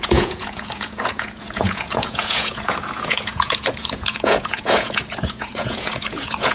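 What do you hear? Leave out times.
Boxer dog eating from a plastic slow-feeder bowl.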